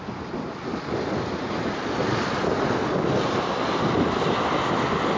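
Leonardo AW109SP GrandNew twin-turbine helicopter flying past, a steady whooshing rotor and engine noise that grows louder about halfway through.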